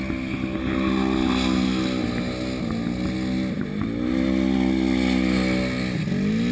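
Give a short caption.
Side-by-side UTV engine revving up and down again and again during burnout donuts, its wheels spinning on the asphalt.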